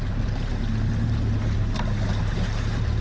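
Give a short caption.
Boat engine running steadily at trolling speed, a constant low hum with wind and water noise, broken only by a few faint clicks.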